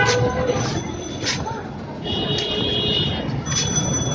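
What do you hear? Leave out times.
Street background noise with two steady horn blasts from passing traffic.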